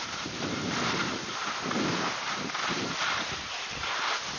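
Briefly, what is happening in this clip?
Wind rushing over the microphone of a camera carried by a moving skier, swelling and easing in gusts, over a steady hiss of skis sliding and scraping on packed snow.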